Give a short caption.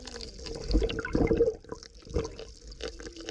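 Muffled water noise heard through a submerged camera.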